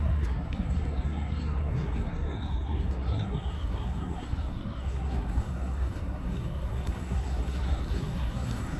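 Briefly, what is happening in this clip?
Steady low rumble of motor traffic, with birds chirping over it now and then.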